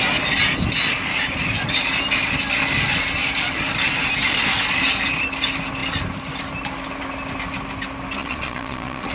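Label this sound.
diesel engine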